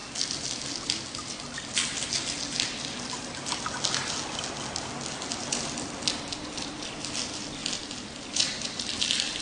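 Light, irregular clicks and taps from handling a clear plastic case of opalite stones, over a steady background of trickling-water ambience.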